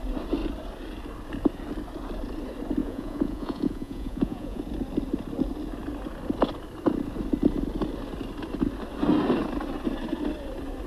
Utena, Lithuania, ice skaters
frozen lake, ice skaters. contact mics on ice